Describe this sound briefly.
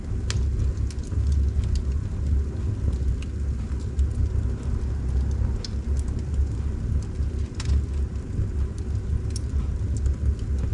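Fire burning in a fireplace: a steady low rumble of flame with a few sharp crackles scattered through it.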